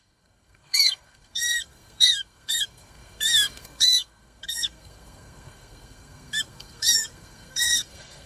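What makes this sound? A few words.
shikra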